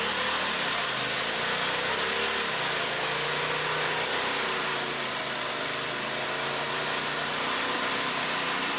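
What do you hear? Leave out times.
Polaris RZR side-by-side's engine running over a rough trail, its pitch rising and falling with the throttle.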